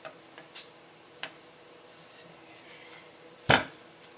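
Small chainsaw parts being handled on a workbench: a few faint clicks and a short hiss about two seconds in. Near the end comes a single sharp knock as the chainsaw body is turned and set down on the wooden bench.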